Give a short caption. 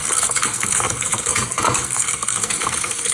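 Hand-cranked metal meat grinder turning while dry spaghetti is fed into it: a dense, continuous crackling and snapping as the auger crushes the hard pasta, with metallic clinking and rattling from the grinder.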